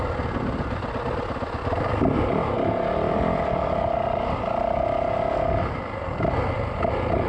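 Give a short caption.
Yamaha dirt bike on the move along a trail, heard from on board: loud, rough noise from the ride and the ground.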